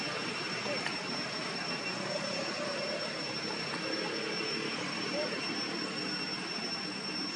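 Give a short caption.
Steady outdoor background noise with a high, even whine running through it, and faint distant voices.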